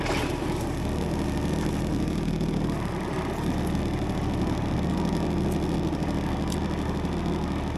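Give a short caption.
Tractor engine running steadily at an even pitch.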